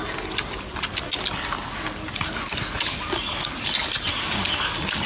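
Eating by hand: irregular sharp clicks and crunches of chewing and of fingers picking through papaya salad and leafy greens on a plastic tarp.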